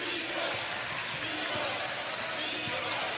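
Courtside sound of a basketball game in an arena: a steady crowd hubbub with a basketball being dribbled on the hardwood floor. A few short high squeaks come in the middle.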